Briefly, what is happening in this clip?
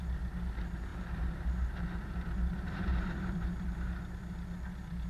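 Tractor diesel engine idling steadily.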